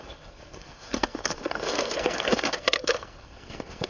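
Crinkly rustling from rummaging through a fishing tackle bag, with a quick run of clicks and knocks from about one to three seconds in.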